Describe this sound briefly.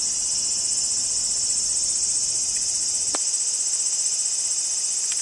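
Insects chirring in a steady, shrill, high-pitched chorus.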